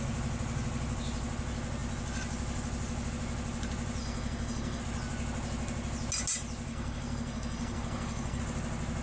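A steady low mechanical hum like an engine idling nearby, with a brief, sharp metallic scrape or clink a little after halfway.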